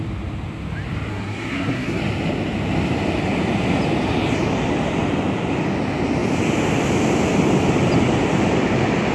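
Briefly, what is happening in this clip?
Pacific Ocean surf breaking and washing up a sandy beach.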